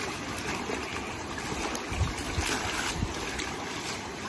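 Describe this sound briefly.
Steady rush of flowing floodwater, with low gusts of wind buffeting the microphone now and then.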